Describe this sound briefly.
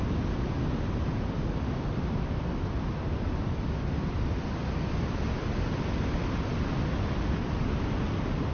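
Ocean surf breaking and washing in, with wind buffeting the microphone.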